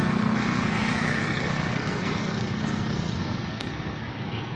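Steady engine rumble, slowly growing fainter.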